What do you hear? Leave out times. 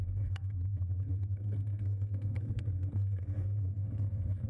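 Steady, loud low rumble of wind and road vibration picked up by a seat-post-mounted GoPro Hero 2 in its housing on a moving bicycle.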